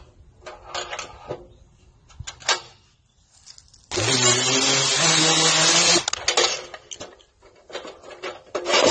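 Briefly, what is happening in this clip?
Knocks and rubbing as a wooden board is set and clamped in a portable clamping workbench.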